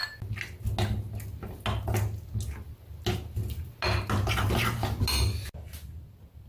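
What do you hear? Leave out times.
A spoon clinking and scraping against a ceramic bowl as a thick chili seasoning paste is stirred.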